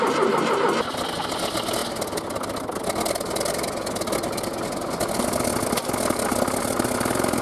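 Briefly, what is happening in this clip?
The diesel engine of a 1976 John Deere 450-C bulldozer catches on a cold start and runs steadily.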